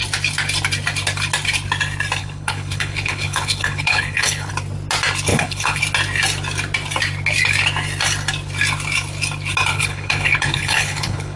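Metal spoon stirring a thick mayonnaise-based sauce in a ceramic bowl: a quick, continuous run of clinks and scrapes against the bowl, over a faint steady low hum.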